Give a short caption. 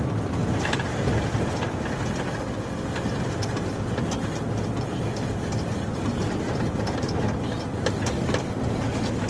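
Volvo FH 440 plow truck's diesel engine running steadily, heard from inside the cab, under rumbling tyre and plow noise from the snowy road.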